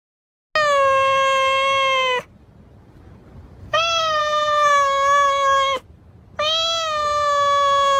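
A cat meowing: three long, drawn-out meows of nearly steady pitch, each about two seconds long and cut off sharply.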